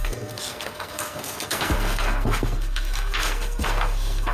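Handling noises from unpacking a computer monitor: a scattered series of light knocks and clicks as the panel is moved on the table, with rustling of its packaging between them.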